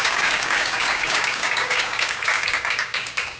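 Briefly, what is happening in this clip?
A crowd applauding.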